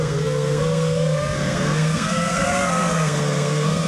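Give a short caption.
Mini FPV quadcopter's brushless motors and propellers running on a 4S battery, a steady whine whose pitch shifts up and down with the throttle.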